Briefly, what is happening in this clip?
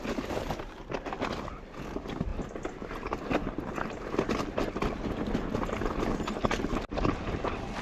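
Mountain bike rolling down a loose, rocky trail: tyres crunching and clattering over stones, with constant irregular knocks and rattles from the bike.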